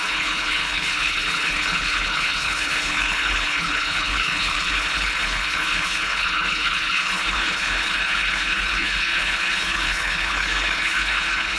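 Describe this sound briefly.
Rotax engine and propeller of a powered parachute running steadily in flight.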